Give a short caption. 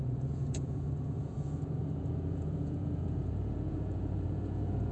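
Car being driven on a highway: steady engine and tyre noise.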